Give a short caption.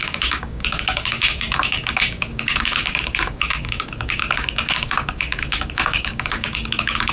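Fast continuous typing on a Jubi custom mechanical keyboard fitted with lubed JWK H1 linear switches with Cherry top housings, mounted in an aluminum full plate; a dense, rapid stream of keystroke clacks.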